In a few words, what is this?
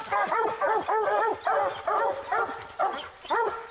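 hound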